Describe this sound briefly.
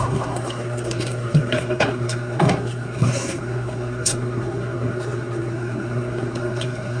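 Eating sounds: scattered wet clicks and smacks of lips, chewing and shellfish shells as shrimp and mussels are eaten by hand.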